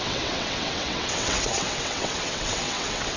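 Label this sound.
waterfall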